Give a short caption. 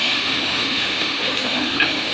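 Finely chopped onions sizzling in hot sesame oil in a clay pot, stirred with a wooden spoon: a steady frying hiss as the onions begin to sauté.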